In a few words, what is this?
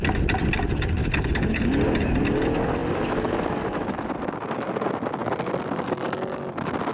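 truck engine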